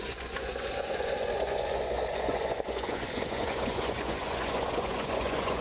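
Deep-frying oil at 350 degrees bubbling and crackling steadily around a whole turkey just lowered into a tall stockpot fryer.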